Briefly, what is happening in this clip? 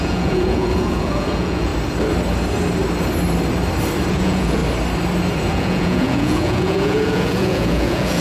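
MBTA Blue Line subway train pulling out of an underground station.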